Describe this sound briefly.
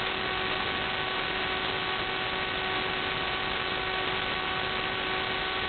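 Steady electrical hum over a bed of hiss, a few evenly spaced steady tones that never change: noise on the audio track of a raw FPV video recording, with no sound of the drone itself.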